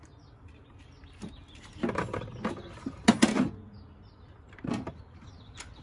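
Hands handling an A/C refrigerant hose and its fitting among the engine-bay wiring: rustling with a series of clicks and knocks, the loudest about three seconds in, over a low steady background noise.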